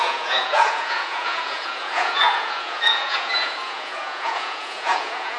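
Dogs barking and yipping in short, irregular bursts over a steady hubbub of voices.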